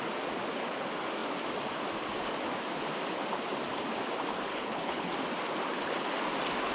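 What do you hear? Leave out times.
Fast, shallow river water rushing steadily over a rocky rapid, heard close at water level.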